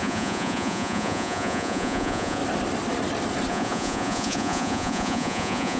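Distant steam locomotive working along the line: a steady rumble with a hiss of steam.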